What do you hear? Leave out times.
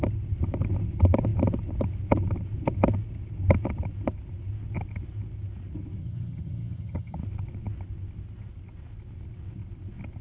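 Hummer rolling slowly over a rough dirt trail: a steady low engine and drivetrain rumble, with frequent knocks and rattles as it goes over bumps.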